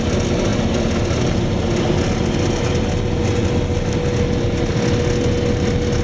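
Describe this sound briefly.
Claas Lexion combine harvester running, heard from inside the cab.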